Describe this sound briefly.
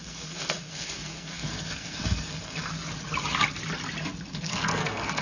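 Water running and splashing in a stainless steel sink as chili peppers are rinsed by hand in a plastic colander.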